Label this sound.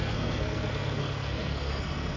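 truck engine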